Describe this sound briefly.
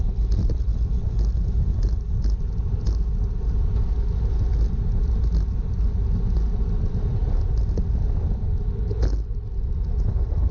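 Road bicycle ridden at race speed, heard through a GoPro: a steady rumble of wind on the microphone and tyre noise.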